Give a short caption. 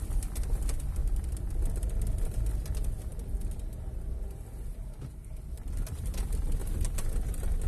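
Car on the move.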